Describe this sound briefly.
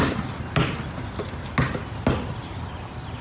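A basketball bouncing on a paved driveway: about six sharp bounces at uneven spacing, the last one fainter.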